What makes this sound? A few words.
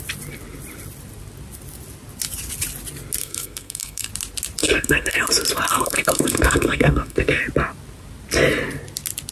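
whispering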